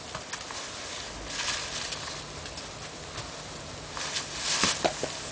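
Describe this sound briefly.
Snow crunching and scraping in short, irregular scuffs as it is packed by hand into a snowman and a pug puppy moves about in it.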